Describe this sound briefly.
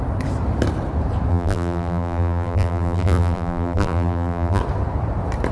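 Pickleball paddles hitting plastic balls in a soft dinking rally.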